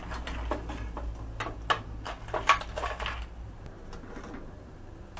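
Cooked blue crab pieces and a wire strainer knocking and clattering against a stainless steel tray as the crabs are lifted out of the blanching water, with a few sharp clicks. A low steady hum underneath stops about three and a half seconds in.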